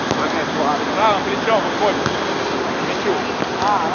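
A beach volleyball being struck by hands: three sharp slaps spread over the few seconds, over a steady outdoor haze, with distant voices calling in between.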